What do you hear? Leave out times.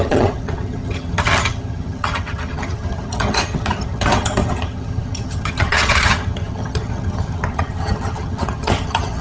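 Screws and small metal lock parts clinking and clattering as they are handled and dropped into containers: irregular sharp clinks, some ringing briefly, over a steady low hum.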